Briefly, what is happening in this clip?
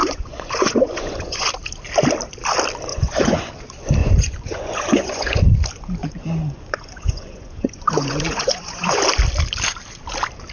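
Shallow water splashing and sloshing irregularly as a seine net is hauled by hand through it to the bank, with a few low thumps.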